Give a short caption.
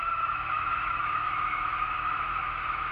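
2008 Honda Nighthawk 250 parallel-twin engine running at a steady cruise, heard from the saddle together with riding noise; an even drone with no change in pitch or level.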